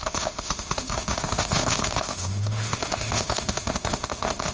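Loose scenic flock rattling and pattering against a clear plastic tub as a terrain base is worked through it: a rapid, dense ticking. A low steady hum joins for about a second in the middle.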